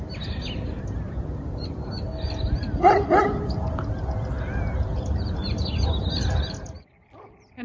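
Steady low outdoor rumble with faint high chirps, broken about three seconds in by two short, loud, pitched sounds in quick succession.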